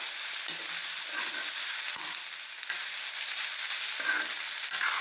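Cut okra frying in hot oil in a kadai, sizzling steadily, while a steel spoon stirs and scrapes through it in several short strokes. A single sharp knock of the spoon against the pan comes a little over one and a half seconds in.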